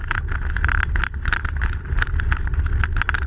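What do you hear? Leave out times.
Bicycle riding over packed snow: a steady low rumble of wind on the microphone and tyre noise, with a constant patter of small clicks and rattles.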